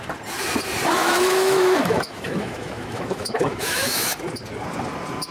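Cordless drill-driver running for about a second, spinning a bolt into the wing's rear-spar mount bracket, with a steady motor whine, then a shorter noisy burst about three and a half seconds in.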